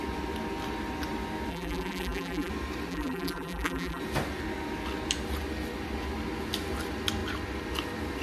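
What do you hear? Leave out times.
Chewing a crisp, unripe green mango slice with the skin on: scattered short crunches and mouth clicks over a steady low hum.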